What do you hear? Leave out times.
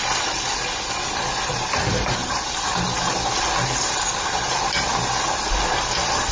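Khvorost dough rosette deep-frying in hot oil in a small steel saucepan: a steady sizzle.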